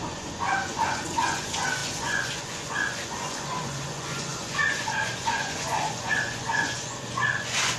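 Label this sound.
animal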